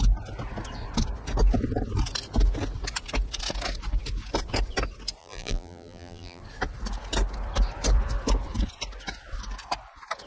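Metal bar clamps being loosened and pulled off a glued wooden keel lamination: a rapid run of clinks and knocks of metal on metal and wood, with dull thumps underneath.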